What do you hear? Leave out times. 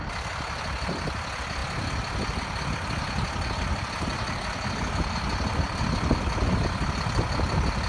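A truck engine idles with a steady low rumble.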